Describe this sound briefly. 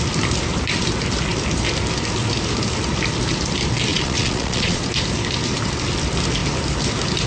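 Steady medium-to-heavy rainfall: a dense, even patter of drops.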